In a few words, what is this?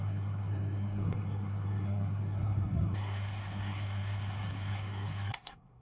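toaster oven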